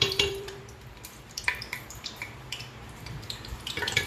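A spoon scraping and clinking in three short clusters as solid desi ghee is scooped from its jar and knocked into a pot of heated oil.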